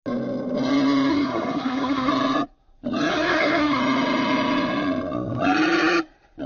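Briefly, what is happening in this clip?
Wild boar calls.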